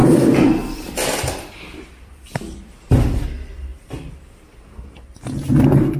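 Indistinct voices in short stretches, with a sudden thump about three seconds in and a few light knocks.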